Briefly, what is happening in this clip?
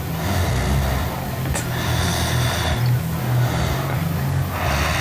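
A person snoring heavily in deep sleep: a low rasping drone with about three long noisy breaths.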